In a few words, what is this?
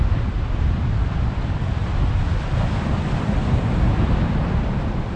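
ocean waves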